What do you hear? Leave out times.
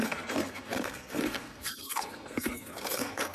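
Red-coloured ice being bitten and chewed close to the microphone: continuous rapid crunching.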